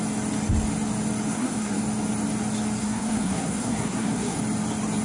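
A steady mechanical hum with a constant low tone, and one dull thump about half a second in.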